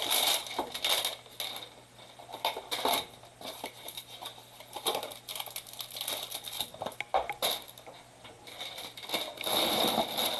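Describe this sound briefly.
Plastic wrapping around a stack of baseball cards crinkling and tearing as a hanger box is opened and unwrapped by hand, with scattered crackles and taps of cardboard and cards being handled.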